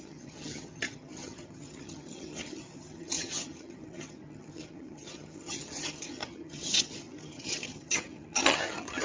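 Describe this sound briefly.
Close-up eating sounds: chewing a burger and french fries, with scattered clicks, crinkles and scrapes of paper food packaging and fries being picked from their box, over a faint steady hum.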